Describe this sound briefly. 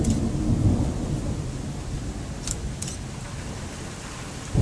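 Thunder rumbling over a steady hiss.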